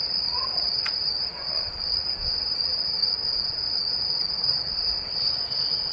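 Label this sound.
cricket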